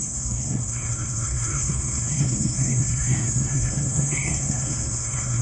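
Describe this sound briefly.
Night-time chorus of crickets and other insects: a steady high-pitched trill, with scattered short chirps over a faint low hum.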